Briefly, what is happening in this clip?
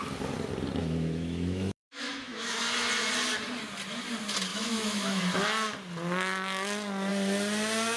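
Rally cars passing one after another through tarmac corners, engines revving hard and rising and falling in pitch through gear changes and throttle lifts. Among them are a Mitsubishi Lancer Evolution, an older Škoda saloon and a Škoda Felicia. The sound breaks off abruptly several times where the clips are joined.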